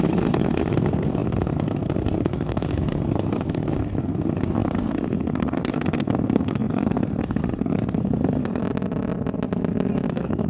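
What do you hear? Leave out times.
Rocket engines roaring through liftoff and the climb, heard from far off.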